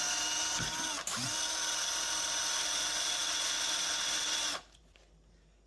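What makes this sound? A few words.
drill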